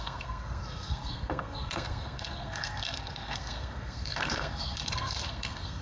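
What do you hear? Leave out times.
Sea snail shells clicking and clattering as they are handled and dropped into a plastic basin.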